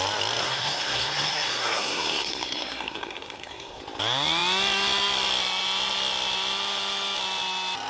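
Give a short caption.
Two-stroke chainsaw revved again and again.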